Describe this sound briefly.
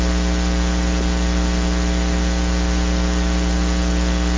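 Steady electrical mains hum with a faint hiss, with no other sound over it.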